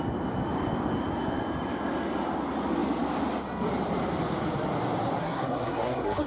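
Jet noise from a Dassault-Dornier Alpha Jet's twin Larzac turbofans flying a display: a loud, steady rushing with a high engine whine. The whine slides down in pitch over the second half.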